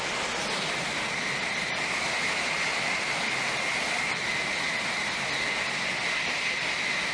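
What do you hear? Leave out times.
High-speed train running at speed.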